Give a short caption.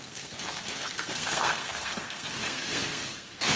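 Ice cubes clattering as a long metal spoon stirs them through a large plastic container of iced fruit drink.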